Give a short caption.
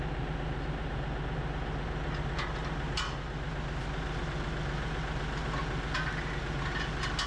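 Tractor engine idling steadily, with scattered sharp metal clanks and clicks as a middle buster plow is hooked onto the three-point hitch.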